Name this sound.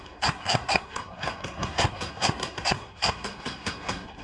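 airsoft gun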